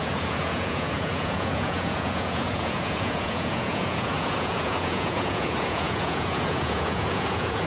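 Flood-swollen creek running in muddy rapids over rocks and tree roots: a steady, even rush of water.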